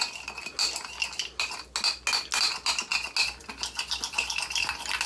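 A thick gelatin-and-milk paste being stirred in a bowl. It makes quick, irregular scrapes and clinks, about three or four a second, with a faint ringing note under them.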